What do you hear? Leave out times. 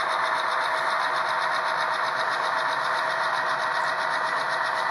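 Model grain train of hopper wagons rolling steadily along the layout's track, a continuous even running noise from the train on the rails.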